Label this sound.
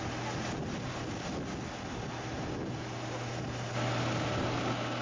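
aircraft machinery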